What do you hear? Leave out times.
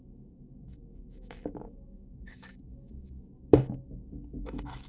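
Brass bangle being hand-sanded on a wooden mandrel with folded sandpaper.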